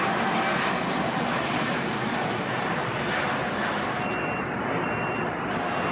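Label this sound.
jet airliner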